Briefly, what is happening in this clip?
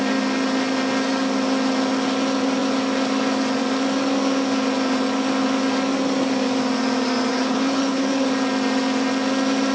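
A multirotor drone's motors and propellers humming steadily, close to the microphone, with small shifts in pitch now and then.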